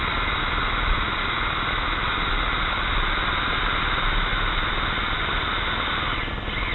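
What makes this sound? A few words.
drill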